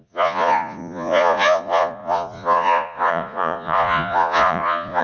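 Several small dogs behind a gate barking and yapping in a rapid run of short barks, roughly three a second.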